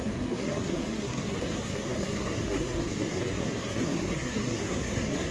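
Steady rushing of a small mountain stream's water, an even noise with no change in level.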